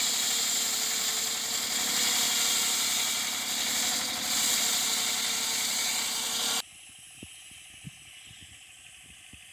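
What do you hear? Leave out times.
Engine-driven circular sawmill ripping a log of medang wood.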